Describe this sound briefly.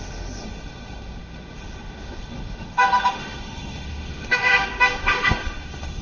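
Vehicle horn honking.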